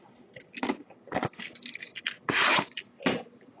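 Trading-card packaging handled and opened by hand: a run of short crinkles and clicks, with a longer crinkling rustle about two and a half seconds in.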